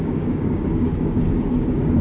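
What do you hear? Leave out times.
Car driving along at speed, heard from inside the cabin: a steady drone of engine and tyre noise with a faint steady hum.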